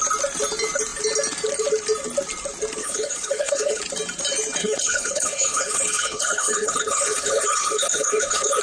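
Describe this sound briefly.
Many sheep bells jingling and clanking together, on and on, as a flock of sheep moves about.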